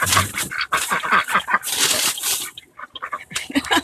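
White Pekin ducks quacking rapidly and repeatedly for the first two and a half seconds, then a few short scattered quacks near the end.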